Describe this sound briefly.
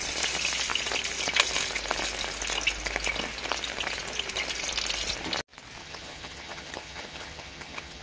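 Dough balls of wheat-flour (atta) manchurian deep-frying in hot oil in a kadhai.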